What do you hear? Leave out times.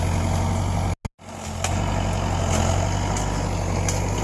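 Mini excavator's diesel engine running steadily under load as its arm pushes against a tree.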